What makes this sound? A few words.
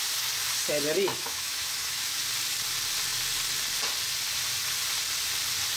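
stir-fry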